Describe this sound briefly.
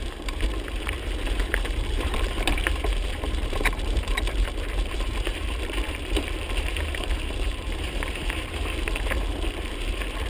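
Mountain bike rolling over a rough gravel track: tyre crunch with scattered clicks and rattles, over a steady wind rumble on the microphone.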